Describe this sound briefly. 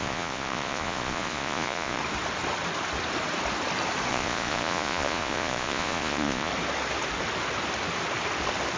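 Shallow river flowing over rocks and stones: a steady, even rush of water.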